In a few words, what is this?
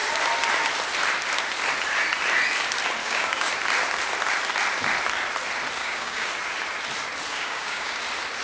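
audience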